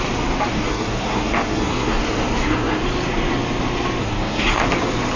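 Plastic soda bottle caps batted about by a cat on a hard floor and rug: a few light clicks and one sharp click near the end. Under them runs a steady rushing noise.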